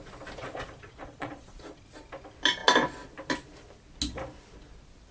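Small metallic clatter and clicks from the soldering iron being set back into its metal stand and the helping hands' alligator clips being handled. The loudest is a cluster of clatter about two and a half seconds in, followed by a single sharp click a second and a half later.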